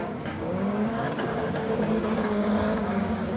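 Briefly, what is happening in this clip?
Several stock car engines racing at once, revving up and falling back again and again, their rising pitches overlapping.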